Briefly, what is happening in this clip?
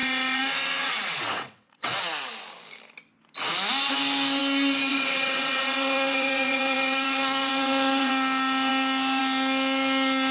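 Oscillating multi-tool cutting along the bottom of a wooden baseboard.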